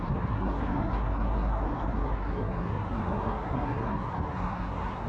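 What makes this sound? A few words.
ambient noise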